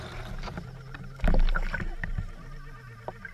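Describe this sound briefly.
Muffled underwater sound picked up by a submerged camera.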